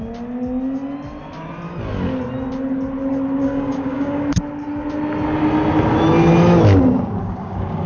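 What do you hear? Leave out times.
Car engine accelerating hard.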